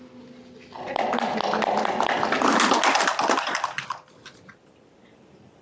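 Short round of applause from a small audience: clapping starts about half a second in, runs for about three seconds and dies away.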